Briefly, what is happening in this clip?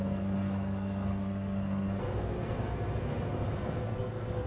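Heavy diesel engines running: a semi-trailer truck and construction machinery such as a wheel loader, with road traffic.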